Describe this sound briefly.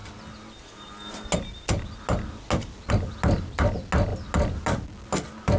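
Side axe hewing a wooden snath grip.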